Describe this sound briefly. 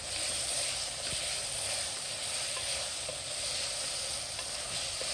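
Fried bitter gourd slices and onion-tomato masala sizzling in an aluminium pot as a wooden spoon stirs them.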